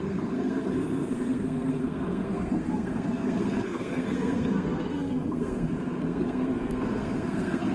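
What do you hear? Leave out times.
Bathwater heard from below the surface: a steady, muffled underwater rush, strongest low down, with faint scattered higher ticks.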